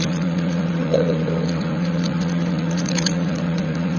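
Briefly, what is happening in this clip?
Steady low machine hum at an unchanging pitch.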